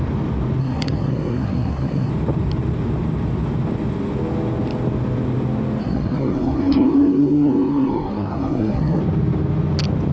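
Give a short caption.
Porsche 991.1 Carrera's flat-six engine heard from inside the cabin, driven hard on track: its pitch climbs under acceleration and drops sharply at each upshift.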